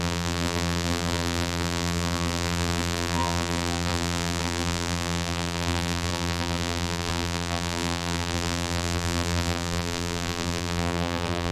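Steady rush of running water from the aquapark's water-play structure and slides, an even hiss with no breaks or splashes.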